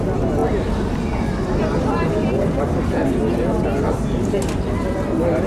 Grajski trg, Maribor, Slovenia - corners for one minute
one minute for this corner - grajski trg, by the chapel with black mary
August 2012